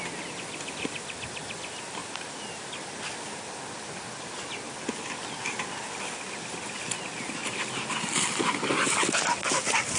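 A pit bull coming up through tall grass close by, the grass rustling with small clicks from about seven and a half seconds in. Before that there is only a faint outdoor background.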